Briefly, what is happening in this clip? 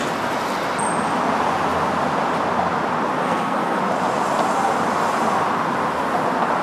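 City street traffic, with a steady wash of tyre and engine noise from passing cars.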